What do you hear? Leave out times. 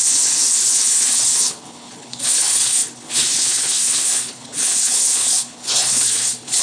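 Aerosol spray paint can hissing in bursts.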